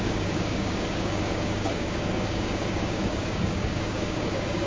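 An engine running steadily at idle: a low, even hum with no change in pitch.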